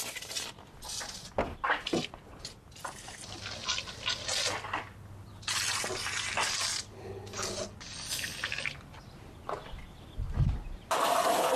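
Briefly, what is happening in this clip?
Aerosol can of engine degreaser sprayed over a car engine in repeated short bursts.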